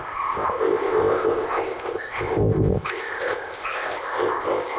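Dog whining in long, wavering high-pitched tones, with a louder, rougher burst a little over two and a half seconds in.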